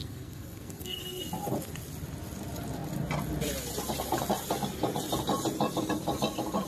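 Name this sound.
wok stir-frying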